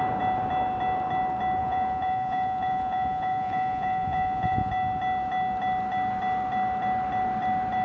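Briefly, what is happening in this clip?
Railway level-crossing warning bell ringing steadily in rapid, even strokes while a train runs past over the tracks.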